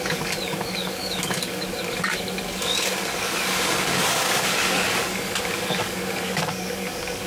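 Sharp-tailed grouse displaying on a lek: a few sharp clucking calls, a quick run of short high falling notes in the first half, and a louder buzzing rattle about halfway through, typical of dancing males' stamping feet and rattling tail feathers.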